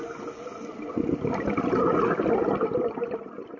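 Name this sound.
water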